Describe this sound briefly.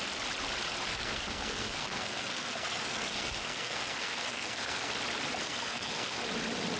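A garden koi pond's waterfall splashing steadily into the pond, an even, unbroken sound of falling water.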